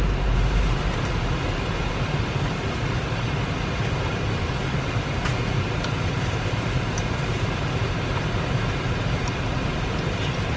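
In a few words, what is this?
car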